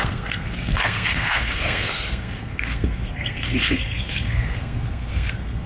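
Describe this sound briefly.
Rustling of tent fabric and bedding as a camera is moved about inside a tent.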